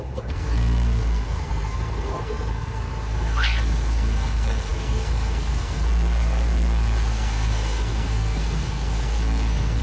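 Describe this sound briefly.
Small fishing boat's engine running steadily underway, heard loud as a low, continuous rumble from inside the cabin.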